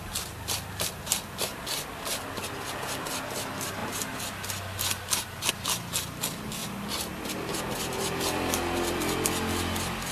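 Rhythmic scraping of a small round dark object rubbed through black powder on paper, about two to three strokes a second, merging into a steadier rubbing in the last few seconds, over a faint low hum.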